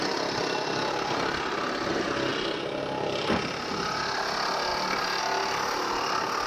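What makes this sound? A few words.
reciprocating saw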